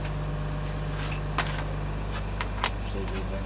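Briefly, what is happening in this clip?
Steady low drone of an idling truck engine, with a few sharp clicks and clinks of metal sockets handled in a plastic socket tray.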